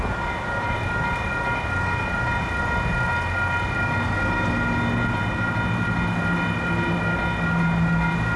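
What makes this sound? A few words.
crossing bell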